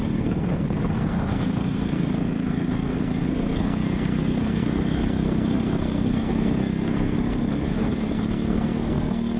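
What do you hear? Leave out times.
Racing kart's single-cylinder engine running at race pace, heard from the driver's helmet camera.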